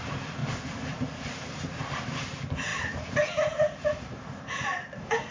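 An air mattress being deflated under a person's weight as she rolls on it, with a steady low rush of escaping air. A few short pitched sounds come about two and a half seconds in and again near the end.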